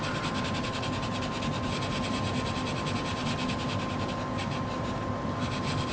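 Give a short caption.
Bambino colouring crayon scratching across the page of a colouring book in quick, even back-and-forth shading strokes, a faint steady rasp.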